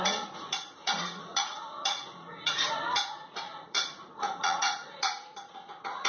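A metal fork scraping and tapping against a plate, about three strokes a second, pushing marinade off the plate.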